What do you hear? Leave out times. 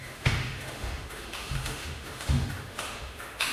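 Table tennis rally.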